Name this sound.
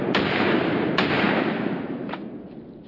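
pistol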